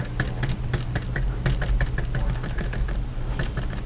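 Small flat paintbrush dabbing and scrubbing paint onto the painting surface, a quick run of soft taps several a second.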